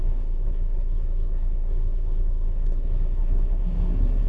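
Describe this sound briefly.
Telehandler's diesel engine running steadily, heard from inside the cab.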